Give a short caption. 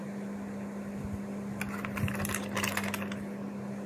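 Small toy cars being handled and lifted out of a clear plastic blister tray: scattered clicks and short crinkles of plastic, in several clusters, over a steady low hum.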